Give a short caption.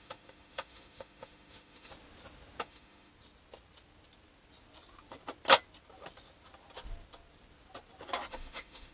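Handling noise from hands working on an opened audio mixer: scattered small clicks and taps.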